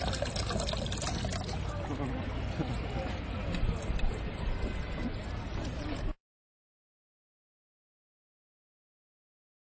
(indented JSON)
{
  "title": "Drinking Fountain, Albert Park, Auckland",
  "date": "2010-09-28 14:30:00",
  "latitude": "-36.85",
  "longitude": "174.77",
  "altitude": "1",
  "timezone": "Pacific/Auckland"
}